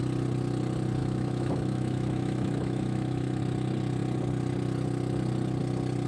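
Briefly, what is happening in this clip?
Motorized outrigger boat (bangka) engine running at a steady, unchanging speed while under way: a loud, constant engine drone.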